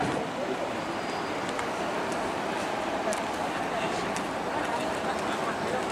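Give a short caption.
Street ambience: a steady background of traffic and indistinct voices.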